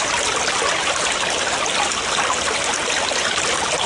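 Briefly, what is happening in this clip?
Steady water ambience, like a stream, an even rushing wash with a fine crackle running through it.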